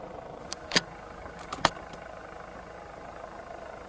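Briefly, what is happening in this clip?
Steady, even drone of a helicopter's engine and rotor.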